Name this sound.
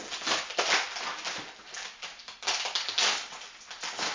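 bubble wrap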